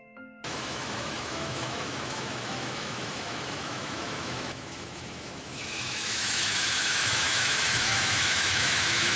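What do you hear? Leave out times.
Marinated chicken breast sizzling in oil in a nonstick frying pan.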